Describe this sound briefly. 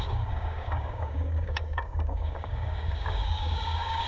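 Wind buffeting the microphone of a camera mounted on a hang glider's wing as it takes off and flies.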